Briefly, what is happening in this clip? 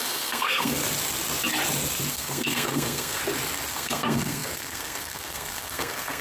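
Taro stems and taro chunks sizzling in a hot wok while a metal spatula stirs, scraping and knocking against the pan.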